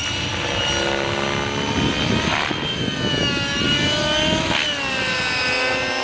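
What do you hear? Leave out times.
Radio-controlled model helicopter in flight: a steady high whine of motor and rotors made of several tones, its pitch sliding down and back up as it manoeuvres.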